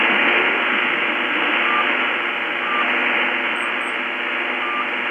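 A Lowe HF-235 communications receiver tuned to a distant shortwave AM broadcast on 9580 kHz, giving steady static hiss with the programme faded down to faint traces. A few short high beeps come about a second apart.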